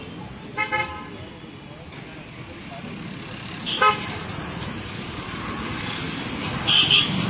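Vehicle horns honking in street traffic over a steady traffic hum: two short toots about half a second in, a single short toot about halfway through, and two higher-pitched toots near the end.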